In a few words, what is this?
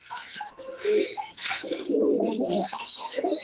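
pigeon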